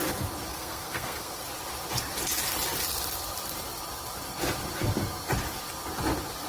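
Pişi dough frying in shallow hot oil in a pan: a light steady sizzle that flares up for about a second, two seconds in. A fork knocks against the pan several times as the fried pieces are lifted out.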